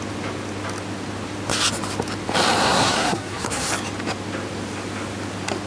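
Camera handling noise: a few sharp clicks and a brief rustling scrape between about two and a half and four seconds in, over a steady low hum.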